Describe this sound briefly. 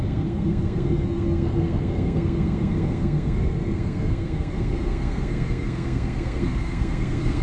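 Cabin noise of a Boeing 777-300ER's landing rollout: a loud, steady rumble from the GE90 engines and the wheels on the runway that slowly dies away as the aircraft slows.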